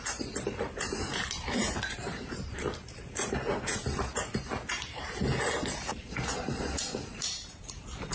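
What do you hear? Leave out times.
Close-miked eating.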